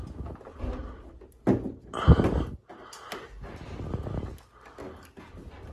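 Fingernails picking and scraping at an adhesive warning sticker on the plastic casing of a ductless mini-split indoor unit, the label peeling away in short tugs, with a few louder scratches about one and a half seconds in.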